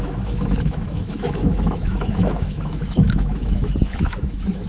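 Small boat on open water: a steady low rumble of wind and water, with scattered knocks and clicks.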